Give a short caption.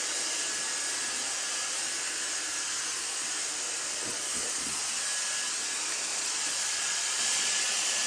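Dyson V6 stick vacuum's motor running steadily with a high whine, powered by a DeWalt XR 18 V battery through an adapter and working well.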